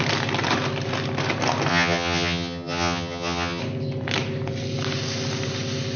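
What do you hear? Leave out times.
Plastic sugar sachet crinkling and rustling as it is handled, in irregular crackly bursts over a steady low hum.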